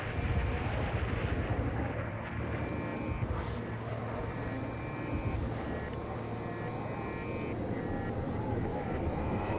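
A loud, steady rumble of engine noise, heaviest in the low end, with a faint high tone coming and going over it.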